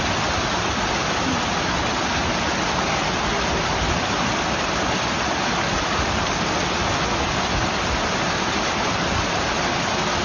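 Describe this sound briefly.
A steady, unchanging rushing hiss that spreads evenly from low to high pitch, with no gusts or breaks.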